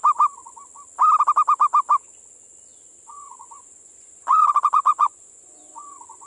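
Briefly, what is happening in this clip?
Zebra dove (perkutut) cooing its repeated call.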